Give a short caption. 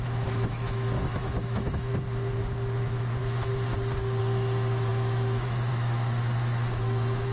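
Car crusher's engine and hydraulic pump running with a steady low drone, with a few sharp cracks as the load is pressed.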